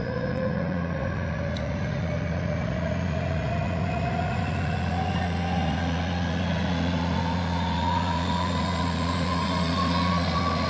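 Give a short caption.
Boeing 929 Jetfoil's gas turbines running with a steady low hum and a thin high whine while the craft comes in hull-borne.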